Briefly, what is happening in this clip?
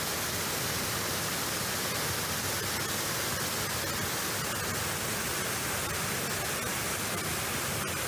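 Steady rushing of water spilling over a small stone weir on a forest stream.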